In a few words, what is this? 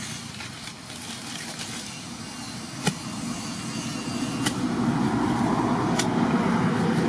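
vehicle engine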